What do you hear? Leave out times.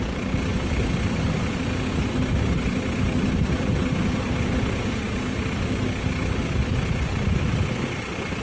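Steady engine running noise with a faint constant whine, from an Airbus A350-900 being towed by an aircraft tug.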